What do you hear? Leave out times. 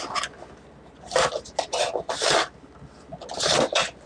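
Paper leaflets and cardboard packaging rustling and crinkling as they are handled, in irregular bursts.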